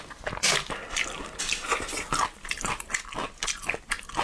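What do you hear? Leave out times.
Close-miked eating of whole shrimp in a wet chili marinade: biting, crunching and chewing, with a thick run of small wet clicks and a few louder crunches here and there.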